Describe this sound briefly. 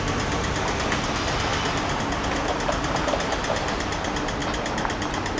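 City street traffic heard from a bicycle.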